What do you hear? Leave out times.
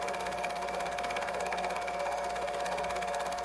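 8mm film projector running: a steady mechanical hum with a fast, even clatter from the film transport.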